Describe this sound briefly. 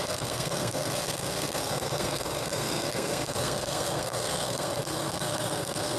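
Shielded metal arc (stick) welding arc burning on copper-nickel plate: a steady crackling sizzle with frequent sharp pops as the electrode is run along the joint.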